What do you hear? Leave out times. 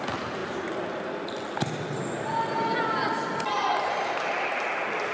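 Table tennis rallies: the ball clicking sharply off bats and table, over a steady chatter of voices in a large sports hall.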